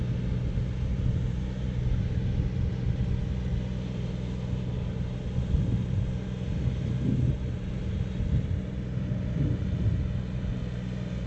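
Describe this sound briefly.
John Deere tractor's diesel engine running steadily under load while pulling a plough, slowly fading as the tractor moves away, with brief low rumbles now and then.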